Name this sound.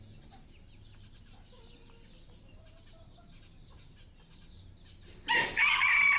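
rooster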